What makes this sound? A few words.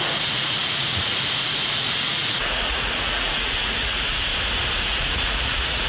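rocket engine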